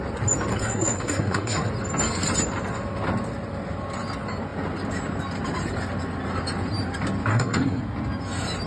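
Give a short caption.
Kobelco hydraulic excavator's diesel engine running as the machine crawls down a steep bank onto a gravel road, its steel tracks squealing and clanking.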